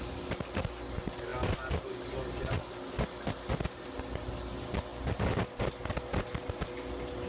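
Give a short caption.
Wire EDM machine cutting: a steady high hiss from the sparking wire and its water flush over a steady electrical hum.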